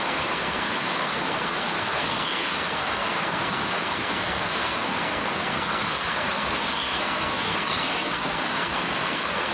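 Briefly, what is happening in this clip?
Steady rush of a jungle river running over rocks.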